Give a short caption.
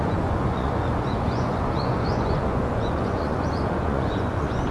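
Steady low outdoor background noise with a faint hum, and faint, short, high bird chirps heard now and then through it.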